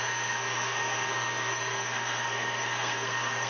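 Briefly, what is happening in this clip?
Metal lathe switched on: a click.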